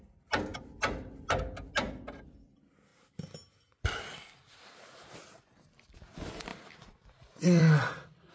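A hand tool strikes the freshly welded steel frame of a car in sharp knocks, about two a second, stopping about two and a half seconds in. A single sharp click follows, and near the end comes a loud groan with a falling pitch from the man lying under the car.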